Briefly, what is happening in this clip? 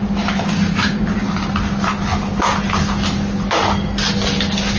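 Small cardboard boxes and packaging handled and set down on a tiled floor: light rustling and tapping.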